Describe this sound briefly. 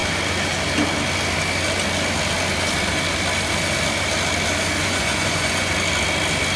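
Drill press motor running steadily with a sintered diamond drill bit cutting glass under water coolant.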